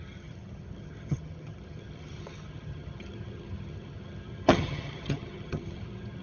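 A Lexus LX 570 SUV door shut with a single solid thump about four and a half seconds in, followed by a few light clicks of a door handle and latch as the rear door is opened, over a steady low hum.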